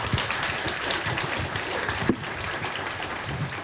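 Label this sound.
applause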